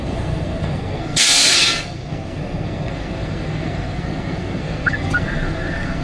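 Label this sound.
truck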